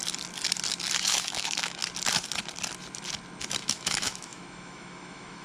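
Foil wrapper of a Topps football card pack being torn open and crinkled by hand: a crackling rustle lasting about four seconds, then stopping.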